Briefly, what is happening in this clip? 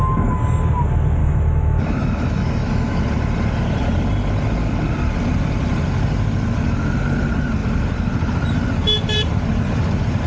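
Dense city traffic heard from a motorcycle: a steady low rumble of engines.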